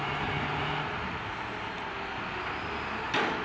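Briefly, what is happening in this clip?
Utility truck engine running steadily.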